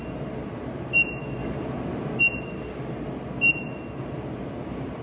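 Control panel of a Vesta VRP tankless water heater beeping as its minus button is tapped to lower the set temperature: four short, high beeps about a second and a quarter apart.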